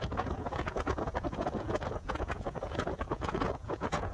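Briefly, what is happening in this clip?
Yamaha 50 hp outboard motor pushing a small fibreglass boat at speed, running steadily, mixed with wind buffeting the microphone and water rushing past the hull.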